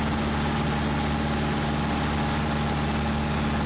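Piper PA-28 light aircraft's piston engine and propeller in flight, a loud steady drone heard from inside the cabin.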